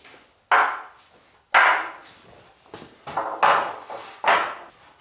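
Pine fence pickets being laid down onto a wooden frame on a concrete floor: a series of about six wooden knocks and clatters, the loudest about one and a half seconds in.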